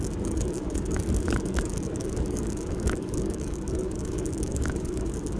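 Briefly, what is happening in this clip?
Bicycle riding along a lane: steady wind and tyre rumble, with frequent rattles and knocks from the rough, cracked surface.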